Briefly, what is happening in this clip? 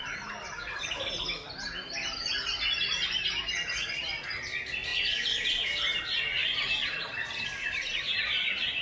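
Many caged white-rumped shamas (murai batu) singing at once in a dense, unbroken chorus of fast whistles, trills and chirps, a field of competing male songbirds.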